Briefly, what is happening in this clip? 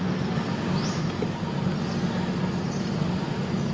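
Outdoor ambience: a steady low hum and hiss.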